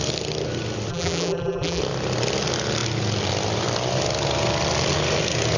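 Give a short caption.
Several racing lawn mowers' small engines running hard at once, their pitches rising and falling as the mowers speed up and slow down around the track.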